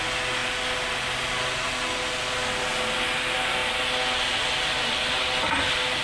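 Homemade bandsaw running, its wheel shaft turning in pillow-block bearings with a steady machine hum and rubbing noise. A single sharp click about five and a half seconds in.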